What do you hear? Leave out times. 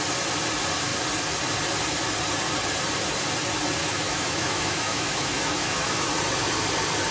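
Coin-operated rice polishing machine running with a loud, steady mechanical noise, polished rice pouring from its outlet into a bag.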